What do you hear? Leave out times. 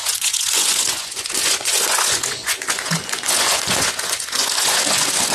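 Clear plastic wrapping crinkling as it is pulled open by hand, with small plastic zip bags of diamond-painting drills being handled. The crackling is dense and irregular.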